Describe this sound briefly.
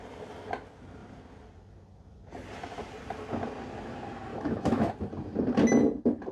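Narwal Freo X Ultra robot vacuum-mop running as it drives back into its base station to have its mop pads washed.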